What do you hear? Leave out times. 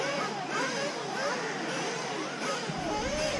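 Several electric RC racing buggies running on a dirt track, their electric motors whining up and down in pitch as they accelerate and brake, many overlapping.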